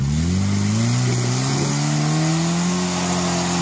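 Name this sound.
car engine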